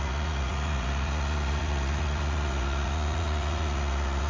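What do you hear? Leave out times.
Diesel engine running steadily to drive a truck-mounted pressure digger's hydraulics while the boom is raised.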